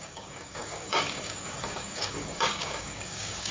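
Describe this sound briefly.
Side cutters snipping the excess leads off soldered components on an amplifier circuit board.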